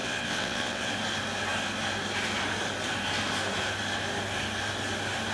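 Swiss FAG proof press running: a steady mechanical hum with a few faint clicks.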